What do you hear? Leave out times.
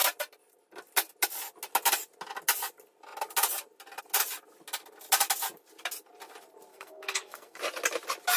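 Short bursts and clattering as a cordless drill/driver works the screws of a table saw cover.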